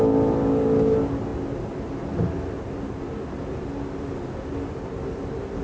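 Steinway grand piano's closing chord ringing out and dying away about a second in, leaving a faint lingering resonance in a reverberant hall.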